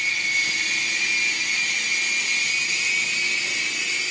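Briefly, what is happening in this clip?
Indoor mini RC helicopter's tiny electric rotor motors whining steadily at a high pitch.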